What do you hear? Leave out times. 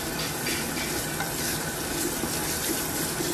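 Wooden spatula stirring and scraping a thick sizzling masala around a clay pot (handi), working it off the bottom so it does not stick while it fries down.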